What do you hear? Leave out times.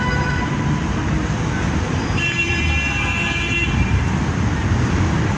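Busy city street traffic: a steady noise of engines and tyres with car horns sounding several times.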